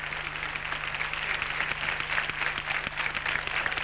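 Studio audience applauding: a dense, steady patter of many hands clapping.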